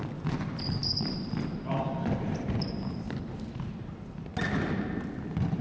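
Sneakers squeaking and feet running on a wooden sports-hall floor, echoing in the big hall, with a single sharp thump about four and a half seconds in.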